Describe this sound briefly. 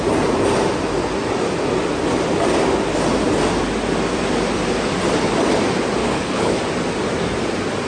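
A Sydney Trains Tangara double-deck electric train pulling into an underground station platform.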